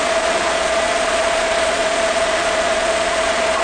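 Steady in-flight cockpit noise of a Learjet: an even hiss with one constant mid-pitched tone running through it.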